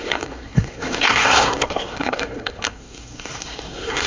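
Green tape being peeled off the dried glue on the back of a perfboard circuit board: a crinkling, tearing sound, loudest from about one to two seconds in, with scattered small clicks.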